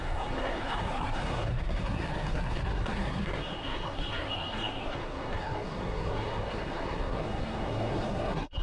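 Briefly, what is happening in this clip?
Busy street ambience: a steady low rumble of traffic with people's voices nearby.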